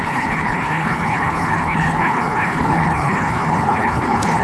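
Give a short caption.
A huge flock of snow geese calling all at once: a dense, steady din of countless overlapping honks.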